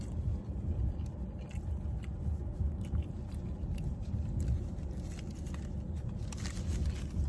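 Steady low rumble of a car in motion, heard from inside the cabin, with a person chewing a mouthful of sandwich and the paper wrapper rustling now and then.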